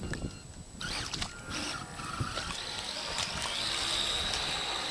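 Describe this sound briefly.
Radio-controlled model speedboat's motor running on the water: a high whine with water hiss.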